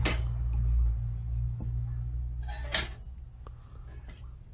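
Hinged sheet-metal doors of an old flip-side toaster clanking as they are swung open and shut: three sharp metal clicks, the loudest about three seconds in.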